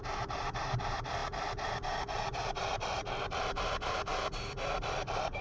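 P-SB7 spirit box radio sweeping the FM/AM bands: a rapid, even stutter of static and broken broadcast snippets at about six or seven jumps a second, with one brief high tone slipping through about two-thirds in. Steady car road rumble sits underneath.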